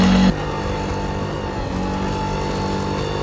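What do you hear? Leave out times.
Engine of a four-legged pack robot running with a steady drone.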